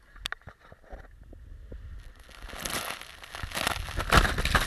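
Water rushing and splashing over an action camera as its rider slides down a water slide, building up and loudest near the end, with a few sharp knocks at the start.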